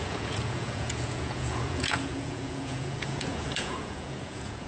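Sharp clicks of plastic hose fittings being handled and snapped into place in the engine bay, over a steady low hum. A few light clicks come first, then two louder snaps about two seconds and nearly four seconds in.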